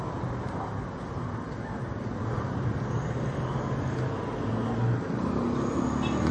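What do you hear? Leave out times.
Street traffic.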